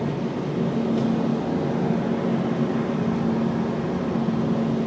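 Steady cabin noise of a Portland Aerial Tram car travelling along its cables: an even rushing sound with a low hum held at one pitch, heard from inside the cabin.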